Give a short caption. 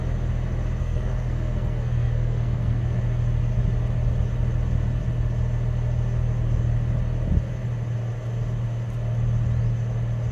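Chevrolet Trailblazer's engine and exhaust running with a steady low drone.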